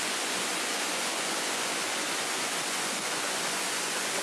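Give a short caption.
Waterfall splashing steadily: a constant, even rush of falling water.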